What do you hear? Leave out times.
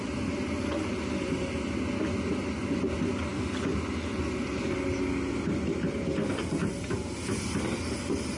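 Kobelco SK210HD excavator's diesel engine running under load, with a high hydraulic whine that wavers and swells as the boom and bucket work. Stones and soil crunch and rattle in the bucket now and then as it digs.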